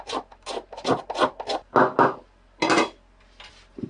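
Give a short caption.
Hand scraping of old flaking paint off small metal guillotine parts.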